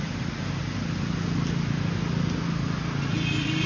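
A motor vehicle's engine running with a steady low hum, and a brief higher-pitched tone near the end.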